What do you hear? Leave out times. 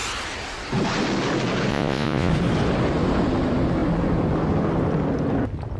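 A missile firing.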